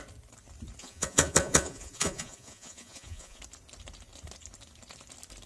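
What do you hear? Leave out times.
A spoon stirring a pan of thick, cheesy Hamburger Helper, knocking and scraping against the pan.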